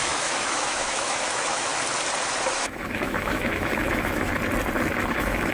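Pork pieces sizzling in a hot wok with kimchi being added, a steady frying hiss. About three seconds in it cuts to kimchi stew boiling hard in a pot, a busy bubbling with many small pops.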